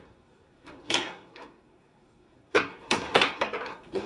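Table football play: sharp knocks of the ball against the plastic figures, the table walls and the rods. There are a couple of knocks about a second in, then a quick flurry of loud knocks from near three seconds.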